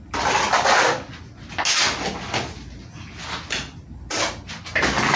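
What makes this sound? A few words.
plastering trowel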